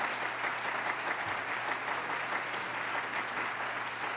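Congregation applauding steadily, a dense even clapping from a seated crowd.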